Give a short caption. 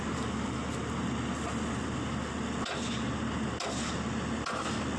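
A dump truck's engine running steadily, with sharp metallic knocks at irregular intervals as the tailgate latches at the back of the tipper body are worked loose before the crushed stone is tipped.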